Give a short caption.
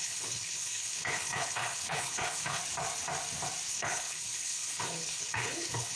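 Diced speck frying in a pan with a steady sizzle.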